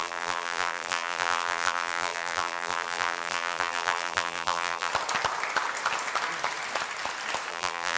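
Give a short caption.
A crowd applauding, with many hands clapping at once.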